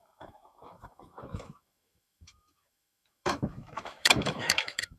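Gear being handled in a small boat as a landing net is grabbed: scattered light knocks and rustling, then a louder run of clicks, knocks and rattles in the last two seconds.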